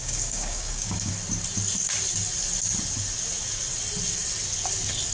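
Panch phoron seeds and dried red chillies sizzling faintly in a little hot mustard oil, with a few sharp pops from the tempering seeds crackling, the clearest about one and a half seconds in.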